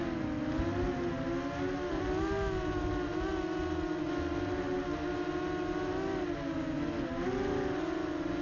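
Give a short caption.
Eachine Falcon quadcopter's motors and propellers whining, the pitch wavering up and down with the throttle, heard from the onboard camera.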